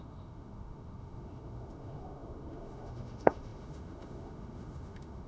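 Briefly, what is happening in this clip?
Small birds singing short, rapid trills over a low steady background.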